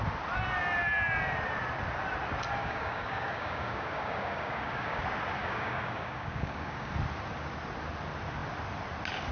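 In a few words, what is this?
cricket bat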